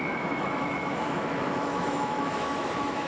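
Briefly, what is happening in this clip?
Multi-locomotive diesel freight train, led by a GE ES44AH, passing close under power.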